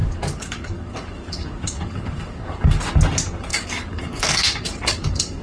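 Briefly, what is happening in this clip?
Folding knife knocking and scraping against a cardboard bat tube while cutting its tape.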